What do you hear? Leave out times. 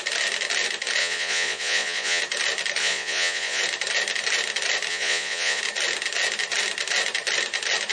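About thirty small mechanical pendulum metronomes ticking together on a shared board.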